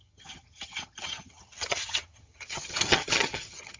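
A man drinking from a paper fountain-drink cup: quiet sips and cup handling, with a louder noisy burst about three seconds in.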